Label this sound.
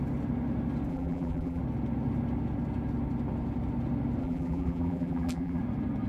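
diesel locomotive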